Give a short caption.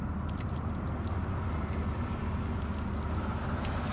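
Steady low rumble of a vehicle's engine and road noise.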